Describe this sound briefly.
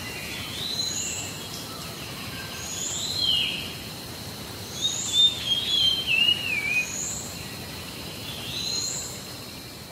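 Songbirds calling.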